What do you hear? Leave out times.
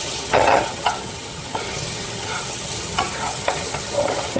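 Chopped onions sizzling in hot oil in a nonstick frying pan, stirred with a wooden spatula that scrapes and taps against the pan.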